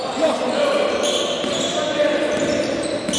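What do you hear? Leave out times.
Basketball being dribbled on a hardwood gym floor, with sneakers squeaking on the court and players calling out, echoing in a large sports hall.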